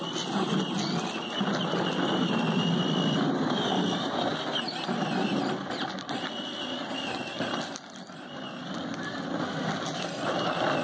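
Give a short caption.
Battery-powered ride-on toy train driving along, its electric motor and plastic gearbox giving a steady whir with a wavering high whine as the plastic wheels roll over the ground.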